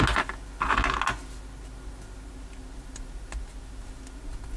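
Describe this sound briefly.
Small plastic Plus-Plus building pieces clicking and clattering as they are handled and pressed together, in four short clusters of clicks with faint single clicks between.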